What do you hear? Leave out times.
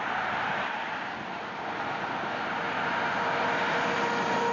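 Heavy traffic noise from a busy highway as a responding fire engine (Pierce Arrow XT pumper) approaches.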